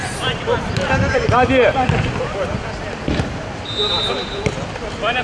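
Footballers shouting to one another, with the sharp thuds of the ball being kicked a few times.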